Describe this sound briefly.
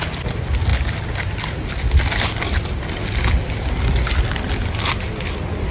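Irregular crackling and rustling of dry leaves, over a low steady rumble.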